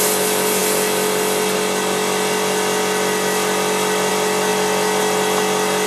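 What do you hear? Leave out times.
A grinder running steadily while grinding back MIG welds on car body panel steel.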